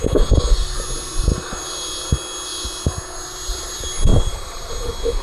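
Wind buffeting the microphone: irregular low thumps and rumble, the strongest about four seconds in, over a faint steady high whine.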